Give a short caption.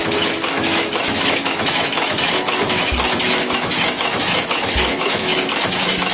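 Water-powered frame sawmill running: a fast, even mechanical clatter of the reciprocating saw frame.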